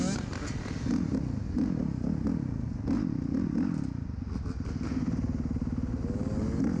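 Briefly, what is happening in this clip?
Several dirt bike engines revving up and down through the gears, their pitches rising and falling and overlapping one another.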